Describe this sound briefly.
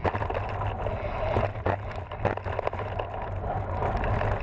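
Mountain bike rolling along a dry dirt and gravel trail: a steady rush of tyre noise on loose ground, with frequent small rattles and knocks as the bike goes over stones.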